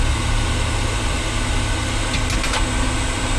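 A steady low hum, with a quick run of three or four sharp clicks about two and a half seconds in.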